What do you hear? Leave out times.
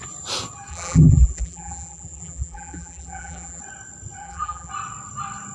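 Background ambience: a steady high-pitched insect drone.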